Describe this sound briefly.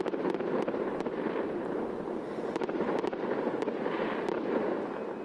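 Fireworks going off.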